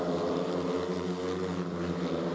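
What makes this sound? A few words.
speedway bike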